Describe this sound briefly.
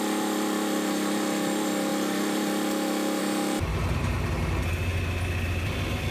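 Tractor engine running steadily under load while pulling a wheel hay rake.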